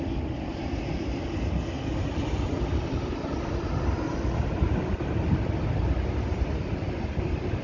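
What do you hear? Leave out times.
Two coupled Arriva Stadler FLIRT multiple units passing empty, with a steady low rumble of wheels on track.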